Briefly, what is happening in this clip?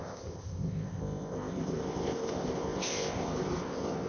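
A PAZ 320540-22 bus's ZMZ-52450A engine, running on LPG, heard from inside the passenger cabin as the bus accelerates, its pitch rising steadily.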